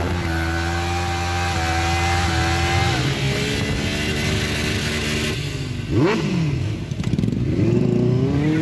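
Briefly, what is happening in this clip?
Motorcycle engines revving and pulling away.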